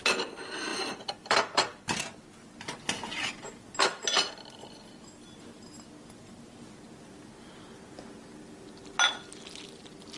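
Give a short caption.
A wooden spoon knocking and scraping against a saucepan and a bowl as macaroni and cheese is dished up.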